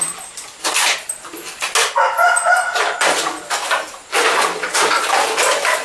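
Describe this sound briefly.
Empty plastic bottles clattering and rattling on a concrete floor as a dog pushes through them, in repeated bursts of clicks and knocks with short pauses between.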